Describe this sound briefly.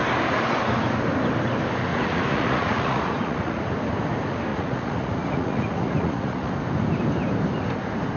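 Road traffic.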